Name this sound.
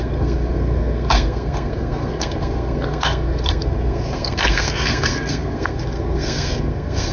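building blocks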